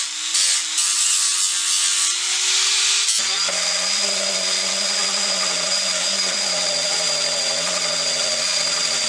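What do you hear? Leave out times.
A hand file rasps across a steel hammer head in quick, even strokes.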